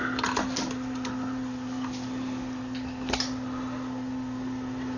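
Steady low electrical mains hum with a few light clicks; the sharpest click comes about three seconds in.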